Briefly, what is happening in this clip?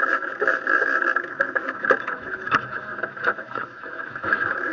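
Small boat's 70 hp outboard motor running steadily.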